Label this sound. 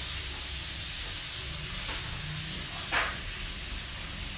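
background hiss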